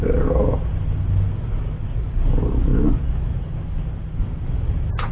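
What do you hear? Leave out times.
DJI Mavic Air 2 drone being handled as its folding arms are opened out.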